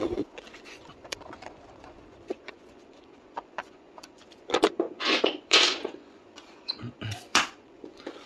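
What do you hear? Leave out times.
Hand tools and loose metal parts being handled on an electric scooter's frame.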